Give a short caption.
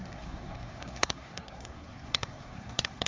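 Small wood campfire crackling.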